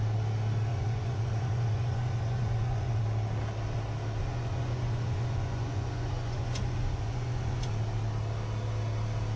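Steady, even electric machine hum from the submersible's onboard equipment, heard inside its cabin. Two faint ticks come about six and a half and seven and a half seconds in.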